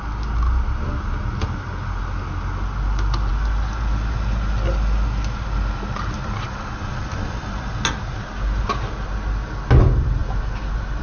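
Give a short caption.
A metal spoon stirs and scrapes cooked wheat with tomato paste in a frying pan over a gas flame, the pan sizzling softly.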